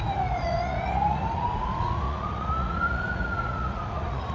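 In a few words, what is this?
siren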